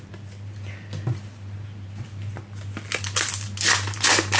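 Foil trading-card packet being torn open and crinkled by hand: a few sharp crinkles in the last second and a half, after a quieter stretch of faint card handling.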